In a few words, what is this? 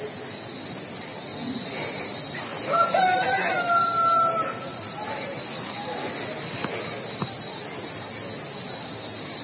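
rooster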